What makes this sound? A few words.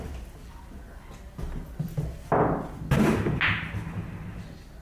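pool table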